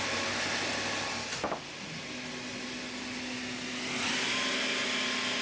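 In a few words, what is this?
V8 engine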